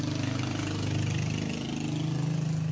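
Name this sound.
vehicle engine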